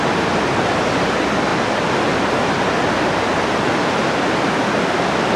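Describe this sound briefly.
Steady rushing of a whitewater river, recorded on camcorder tape and played back from the DVD.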